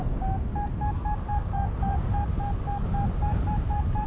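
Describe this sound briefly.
Paragliding variometer beeping its climb tone: rapid beeps whose pitch wavers up and down, signalling that the glider is rising in lift.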